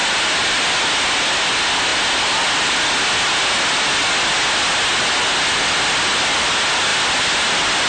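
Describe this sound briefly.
Heavy rain pouring down, a loud steady hiss without a break.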